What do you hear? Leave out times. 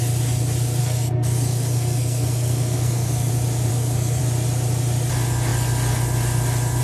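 Airbrush spraying paint.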